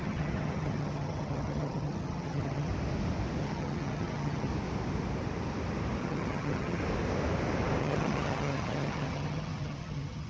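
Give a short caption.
Ocean surf breaking and washing up a sandy beach in a continuous rush.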